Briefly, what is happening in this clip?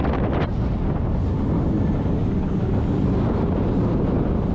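Wind buffeting the microphone over the steady rumble of a Mack Rides Stryker roller coaster train running on its steel track, with a few brief knocks.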